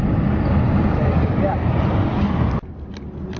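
Steady road traffic noise with faint voices in it. It drops away suddenly about two and a half seconds in, leaving a quieter background with a few small clicks.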